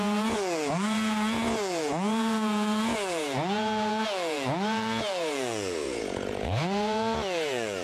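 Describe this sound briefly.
Ported Stihl 500i chainsaw, a fuel-injected engine, revved hard several times in quick succession.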